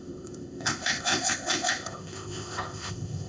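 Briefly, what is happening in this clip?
Encon ceiling fan running with a steady low motor hum and faint scattered clicks.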